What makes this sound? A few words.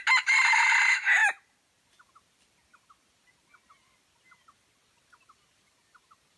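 rooster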